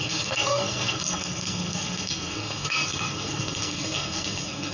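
Battered colocasia-leaf pieces sizzling steadily in hot mustard oil in a kadai, with a few sharp clicks of the steel spatula against the pan as fried pieces are lifted out, the loudest about three seconds in.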